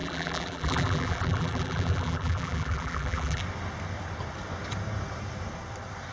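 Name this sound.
diesel locomotive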